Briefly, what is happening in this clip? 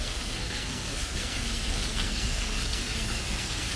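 Steady outdoor city ambience: a constant low rumble with an even hiss over it, and no single sound standing out.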